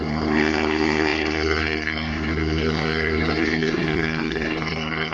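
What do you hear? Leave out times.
Lake Buccaneer amphibious plane's piston engine and propeller droning as it flies past, its pitch sliding slowly down.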